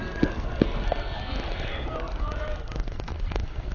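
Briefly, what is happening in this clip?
Field hockey players shouting short calls across the pitch, with sharp cracks of sticks striking the ball scattered throughout.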